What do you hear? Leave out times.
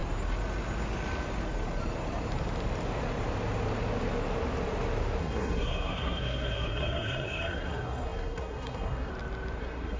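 Busy city street traffic noise heard from a moving camera, with a steady low rumble of wind on the microphone.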